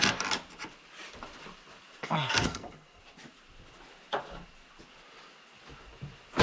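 Metal passenger-car door being handled, giving a few short clunks and knocks, the loudest near the end.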